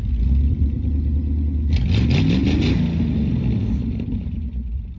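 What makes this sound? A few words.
truck engine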